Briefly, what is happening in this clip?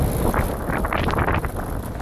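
Wind buffeting the microphone of a camera mounted on a moving recumbent trike, in uneven gusts.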